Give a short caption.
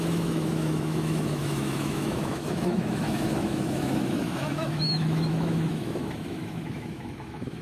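Heavy truck's diesel engine working under load as it hauls a concrete bridge girder on a long trailer through mud, its pitch rising and easing a few times.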